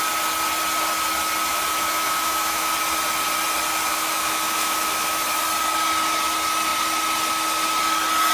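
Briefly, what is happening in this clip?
A small electric motor running steadily.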